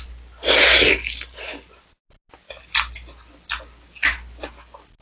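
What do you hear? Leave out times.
Close-up eating sounds of a person gnawing braised beef off the bone and chewing: a series of sharp wet smacks and clicks at uneven intervals.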